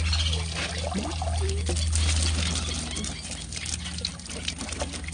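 Water trickling and dripping from a freshly hauled, wet cast net, with a steady low hum underneath.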